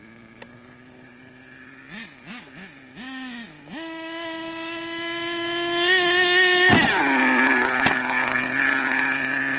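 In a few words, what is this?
nitro engine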